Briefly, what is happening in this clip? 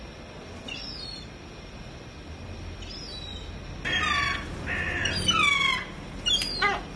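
Yellow-legged gulls calling.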